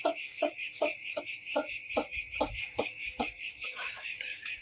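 A man's voice in short rhythmic pulses, about two or three a second, growing fainter and stopping about three and a half seconds in, over a steady chirring of crickets.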